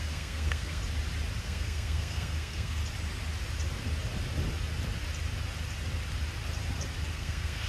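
Steady outdoor background noise: a constant low rumble under an even hiss, with faint high ticks now and then.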